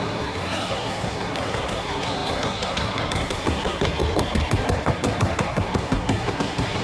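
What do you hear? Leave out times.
Hoofbeats of a Colombian trocha mare gaiting across the wooden sounding board.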